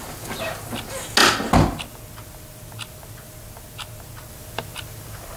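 A door shuts with two sharp knocks in quick succession. Then a clock ticks faintly, about once a second.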